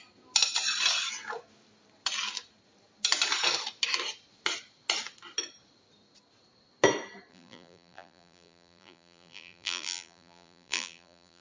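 A stainless-steel spoon stirring thick ragi soup in a metal pot, scraping and clinking against the pot in irregular strokes. The strokes come thick and fast at first, there is one sharp knock a little past halfway, and after that they come sparser.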